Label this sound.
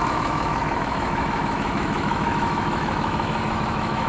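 truck engine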